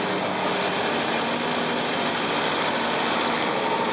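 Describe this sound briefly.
CAT 352F hydraulic excavator's diesel engine running steadily at close range as the machine digs, a constant heavy-machinery noise without pauses.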